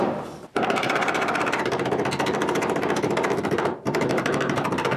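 Pneumatic air chisel hammering rapidly on the car body's sheet steel, cutting out rusty metal. It runs in two long bursts with a brief stop about four seconds in.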